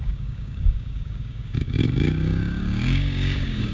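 ATV engine idling low, then revving up about two seconds in as the quad pulls away, its pitch climbing, easing briefly and climbing again.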